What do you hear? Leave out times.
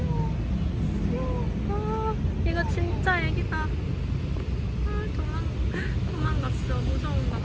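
Steady low hum of urban traffic.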